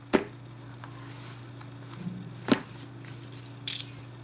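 Cardboard shipping box being set down and handled on a mat: two sharp knocks about two seconds apart and a brief scratchy rasp near the end, over a steady low hum.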